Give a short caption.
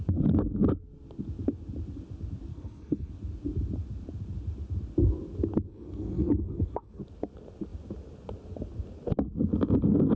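Muffled underwater noise from a submerged camera housing: a low rumble with irregular knocks and clicks.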